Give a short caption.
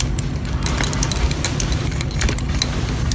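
A bunch of metal keys on a ring with plastic tags jangling and clicking in the hand as they are sorted through to try one in a padlock.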